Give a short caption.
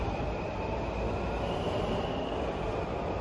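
Washington Metro subway train pulling out of an underground station: a continuous rumble of wheels on rail, with a motor whine that rises in pitch as it gathers speed.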